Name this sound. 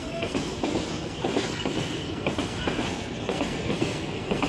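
freight train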